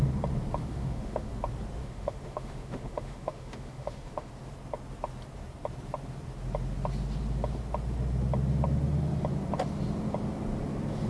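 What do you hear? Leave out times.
Ford Mustang GT's V8 running at low revs.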